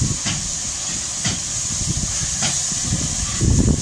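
West Country class steam locomotive 34092 City of Wells hissing steam as it moves slowly along the platform, with four sharp beats about a second apart.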